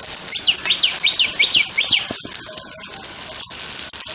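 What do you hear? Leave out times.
A small bird chirping.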